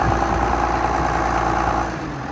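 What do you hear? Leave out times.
John Deere 7210 tractor's six-cylinder turbo diesel running steadily at idle.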